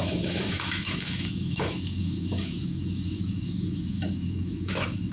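Cumin seeds crackling in a little hot oil in a steel frying pan: scattered sharp pops, about eight over a few seconds, over a steady low hum.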